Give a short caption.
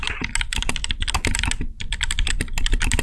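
Continuous typing on a Lyn Whale R2 tenkeyless mechanical keyboard: a sandwich-mount aluminium case with a 1.6 mm stainless steel plate, Gateron Yellow linear switches lubed with 205g0, Durock screw-in stabilisers and DCS keycaps. It makes a rapid, unbroken stream of key strikes and bottom-outs.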